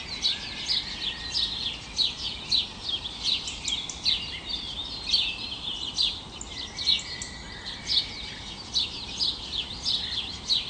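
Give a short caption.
Small birds chirping continuously: a steady stream of quick, high chirps.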